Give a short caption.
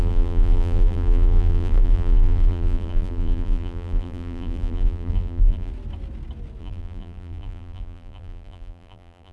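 Low road and engine rumble of a car driving, heard from inside the cabin.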